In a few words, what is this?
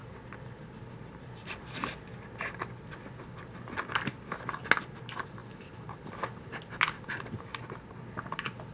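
puzzle toy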